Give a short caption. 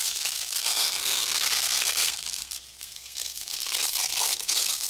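Thin, translucent paper scraps printed with paint off a gel plate, handled and rumpled by hand: crinkling and rustling almost continuously.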